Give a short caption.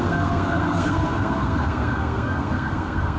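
Fire truck sirens from an aerial ladder truck approaching and passing.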